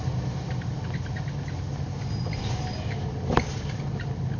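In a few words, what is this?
bus engine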